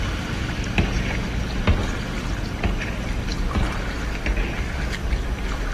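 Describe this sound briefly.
Kayak paddle strokes dipping and splashing in calm river water, with small irregular splashes and clicks throughout over a steady low rumble.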